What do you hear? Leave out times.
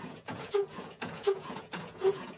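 Old desi stationary diesel engine with a large flywheel starting up. A few sharp metal knocks come first.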